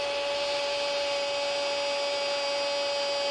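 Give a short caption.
A steady droning tone with several overtones, held unchanged at one pitch.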